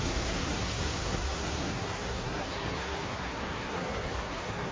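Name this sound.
water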